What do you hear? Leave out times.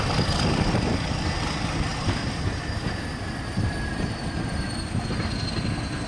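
British Rail Class 31 diesel locomotive with its English Electric 12SVT engine, approaching and passing with its train.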